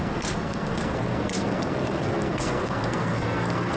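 Steady street noise: a low vehicle or engine hum over a traffic haze, with a few brief sharp ticks.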